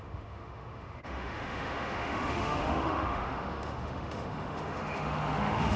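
Road traffic: a car passing on the road, its tyre and engine noise swelling to the loudest about three seconds in and fading, then a lower engine hum building near the end as another vehicle approaches.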